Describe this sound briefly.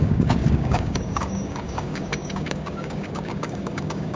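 Hooves of a grey Arabian colt under a rider, a steady run of clip-clopping hoofbeats on hard sandy ground.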